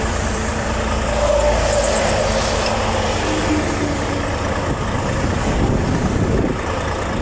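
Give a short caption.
Highway traffic going past at speed: a steady low rumble that swells as several vehicles pass one after another.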